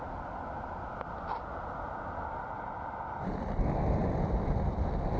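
A steady outdoor hiss with a few faint clicks. About three and a half seconds in it gives way to a louder, low rumble of wheels rolling on asphalt, with wind on the microphone.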